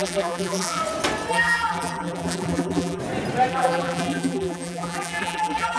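Polo ponies' hooves on the soft dirt footing of an indoor arena as several horses move in a bunch. Voices call out several times over the hoofbeats, without clear words.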